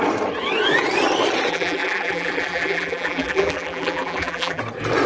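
Plastic toy car's wind-up gear motor whirring. It rises in pitch in the first second or so, then settles into a steady whir as the car runs across concrete, and grows louder again near the end.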